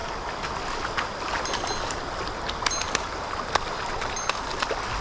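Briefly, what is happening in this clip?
Small river rushing steadily over its bed, with scattered small clicks.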